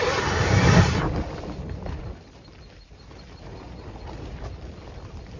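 Nylon rain jacket rustling for about a second and a half as its wearer crouches by a wood stove, then a faint steady hiss with a few small clicks.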